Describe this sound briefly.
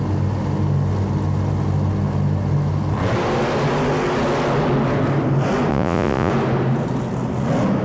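Monster truck engine, a supercharged V8, idling low.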